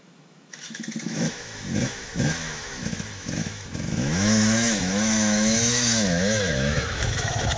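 Two-stroke KTM 300 enduro bike revving hard on a steep climb: short throttle blips at first, then held at high revs with the pitch wavering. The engine note drops away about seven seconds in as the bike loops out backwards.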